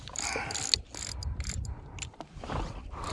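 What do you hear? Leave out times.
Handling sounds on a jet ski: a spinning reel being worked and gear being rummaged in the front storage hatch, with water slapping against the hull in irregular bursts.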